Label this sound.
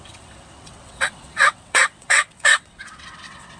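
turkey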